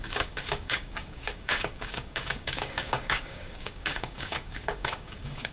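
A deck of oracle cards being handled and shuffled in the hands: faint, irregular clicks and rustles of the cards.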